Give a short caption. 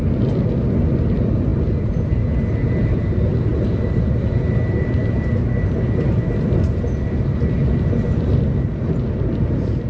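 Cabin noise of a 700 Series Shinkansen running at speed: a steady low rumble of wheels and rushing air, with a faint thin whine that comes and goes.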